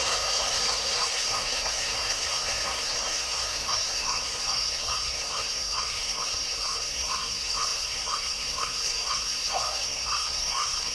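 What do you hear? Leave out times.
Laughing falcon (acauã) singing.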